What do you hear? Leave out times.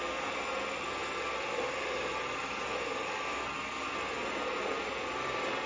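Vevor mini lathe running under power, its spindle turning a 2024 aluminum bar while the turning tool takes a light cut.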